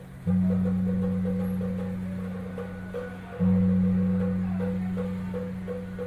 Huaxi St., Wanhua Dist., Taipei City - Traditional temple festivals
Taipei City, Taiwan, 4 December, ~16:00